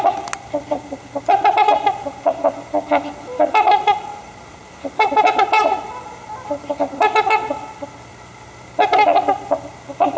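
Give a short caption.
Several trumpeter swans calling.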